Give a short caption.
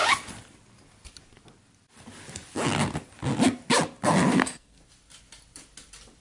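A zipper on a fabric travel bag being pulled in several quick strokes, with the bag's fabric rustling.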